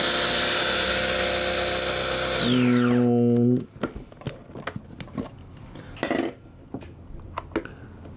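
Small electric food processor running steadily with a high whine as it churns heavy whipping cream toward butter. About three seconds in it is switched off and spins down with a falling whine, followed by a few light clicks as the bowl is handled.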